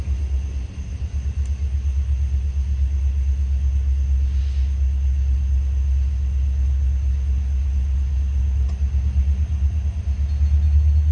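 Low, steady rumble of an approaching diesel freight train, growing a little louder near the end.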